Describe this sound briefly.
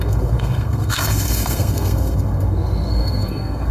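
Guinea pig pups shuffling through hay and nibbling pellets, small scattered rustles and ticks over a steady low rumble.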